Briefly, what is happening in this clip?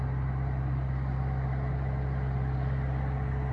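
Bobcat A300 skid-steer loader's diesel engine running while the machine drives and works its loader arms. The engine speed rises and falls in steps several times and holds steady between changes, with a few sharp clanks.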